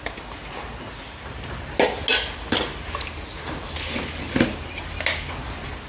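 Kitchen utensils and dishes clinking: about five short, sharp clinks and knocks, the loudest about two seconds in, as powdered spices are added to the tripe.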